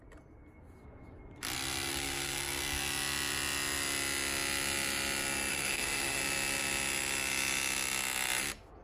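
Battery-powered press tool's electric motor driving its 22 mm jaw closed on a copper press fitting. It starts about one and a half seconds in, runs steadily for about seven seconds and cuts off suddenly as the press cycle completes.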